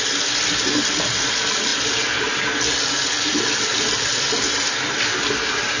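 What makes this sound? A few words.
water tap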